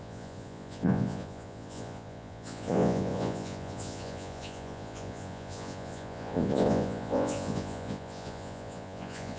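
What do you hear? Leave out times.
Wet squishing of rice and curry being mixed and scooped by hand on steel plates.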